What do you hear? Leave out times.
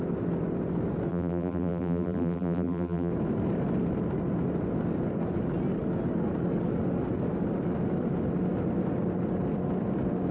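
Kawasaki KLR 650's single-cylinder engine running at a steady cruising speed, with wind rushing over the microphone.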